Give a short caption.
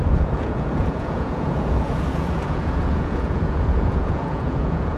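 Road and engine noise inside a moving car's cabin.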